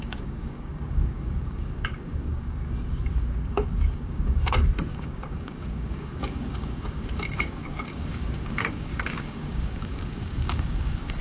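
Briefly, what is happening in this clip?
Small irregular metallic clicks and ticks of a T20 Torx screwdriver backing screws out of an e-bike's battery plate.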